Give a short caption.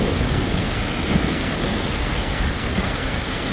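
Steady rain falling, with low rumbles of thunder that swell and fade.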